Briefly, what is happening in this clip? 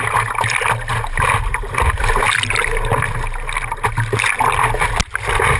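Seawater sloshing and splashing over the nose of a surfboard as a surfer paddles prone, with irregular splashes from her strokes, heard through a GoPro in its waterproof housing at water level.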